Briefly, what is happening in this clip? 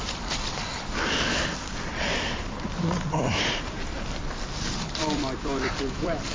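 Someone scrambling over a steep bank of dry leaves, moss and twigs: irregular bursts of rustling and scuffing from leaves, vegetation and clothing.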